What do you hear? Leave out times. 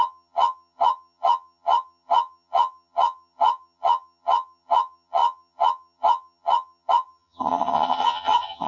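White-breasted waterhen calls.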